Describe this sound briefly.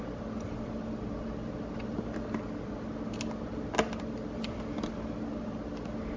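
Small sharp clicks and taps of a plastic adhesive hook and fingers against glass subway tile.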